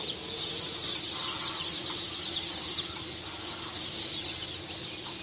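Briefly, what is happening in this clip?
A crowd of poultry chicks peeping constantly: a dense chorus of short, high, downward-falling cheeps, over a low steady hum.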